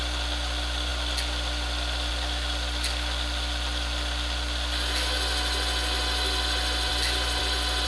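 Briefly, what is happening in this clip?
Vertical milling machine running with a boring head cutting a bearing bore in a metal block: a steady motor hum.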